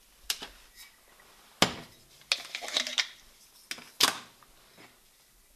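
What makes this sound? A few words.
liquid pouring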